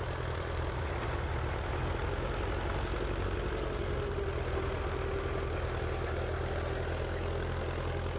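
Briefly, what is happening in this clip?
Vintage Ferguson tractor engines running steadily, first a Massey Ferguson 35 working under load while pulling a plough.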